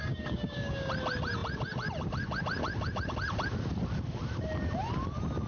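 Emergency vehicle sirens clearing traffic: a slow falling wail, then a fast yelp of about four sweeps a second, then a rise into another slow falling wail. Motorcycle engine and road rumble run underneath.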